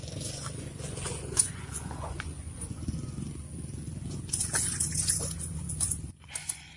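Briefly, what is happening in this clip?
Rustling of grass and a mesh fish keepnet being pulled in at the water's edge.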